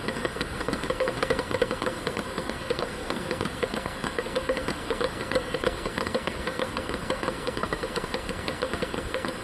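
SteriPEN UV water purifier being stirred in a plastic Nalgene bottle of water during its one-litre treatment cycle: a quick, irregular patter of light knocks and sloshing.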